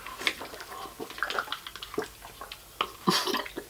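People slurping and gulping mandarin oranges in syrup straight from plastic fruit cups: wet sucking, swallowing and small liquid clicks, with a brief louder noise a little past three seconds in.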